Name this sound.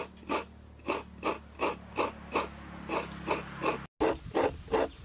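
coconut grater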